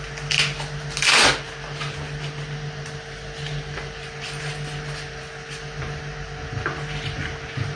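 Handling noise: rustling and a few clicks as the jetpack's battery packs and power cables are worked on by hand, with one louder brief brush about a second in. A faint low steady hum runs underneath.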